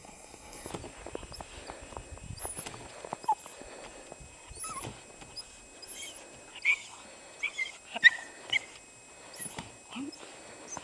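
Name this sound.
dog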